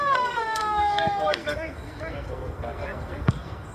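A long drawn-out cry from one voice, sliding down in pitch over the first second and a half, as players react on the football pitch. After it, fainter outdoor noise with distant voices and a single sharp knock about three and a half seconds in.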